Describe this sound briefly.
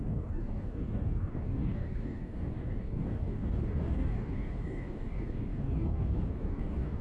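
Airflow buffeting the microphone of a handheld camera on a tandem paraglider in flight, a steady rumbling rush with a faint steady high tone above it.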